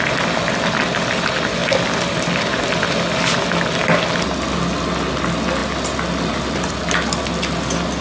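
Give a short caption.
Shabu-shabu broth bubbling in a hot pot, a steady simmering hiss.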